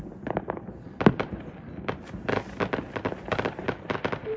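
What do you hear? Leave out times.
Fireworks going off.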